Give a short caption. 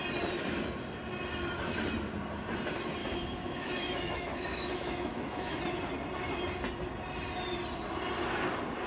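Freight cars of a passing train rolling by close at hand: a steady rumble of steel wheels on rail, with a wavering wheel squeal and now and then a sharp clack as the wheels cross rail joints.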